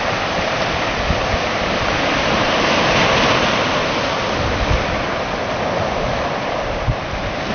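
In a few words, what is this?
ocean waves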